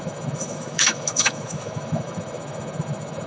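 Glossy magazine pages being handled and turned: a sharp papery crackle about a second in, then two softer ones, and a few faint ticks later.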